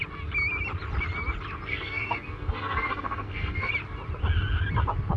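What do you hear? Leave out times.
A flock of birds calling, many short wavering calls overlapping and repeating without pause, over a low rumble.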